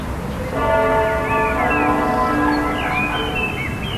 Campane e canti di uccelli nel centro di Parabiago
2 June 2011, 12:30